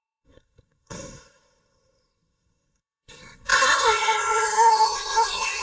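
A sudden hit about half a second in, then a very loud, long cry held at one steady pitch, beginning about three seconds in and sliding down as it ends.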